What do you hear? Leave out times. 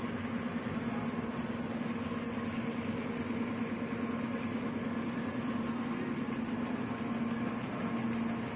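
Snack extruder machinery running steadily, a loud, unchanging machine noise with a constant low hum.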